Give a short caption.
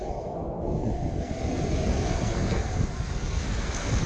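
Sea waves washing onto a beach in two swelling surges of hiss, with wind buffeting the microphone as a heavy low rumble.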